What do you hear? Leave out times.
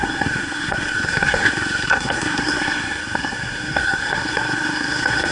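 Yamaha TT-R125 dirt bike's small single-cylinder four-stroke engine running under way.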